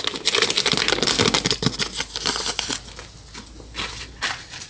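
Crinkling and tearing of a small sachet of sugared vanilla being opened and emptied over a plastic tub, a dense crackle for the first two seconds or so that thins to a few scattered rustles after about three seconds.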